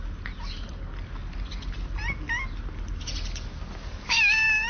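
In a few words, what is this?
cat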